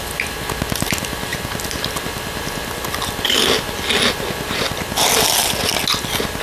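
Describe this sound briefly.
Close-up crunching and chewing of Oh!Potato, crisp Korean potato snack sticks, in repeated bites.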